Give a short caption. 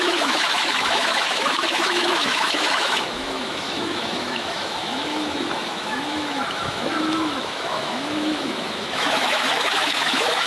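Water running and splashing steadily from a bamboo pipe into a basin.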